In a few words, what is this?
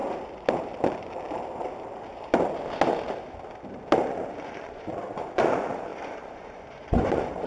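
fireworks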